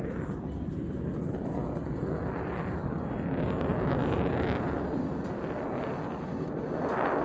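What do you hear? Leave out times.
F-22 Raptor's twin Pratt & Whitney F119 turbofan engines roaring in flight.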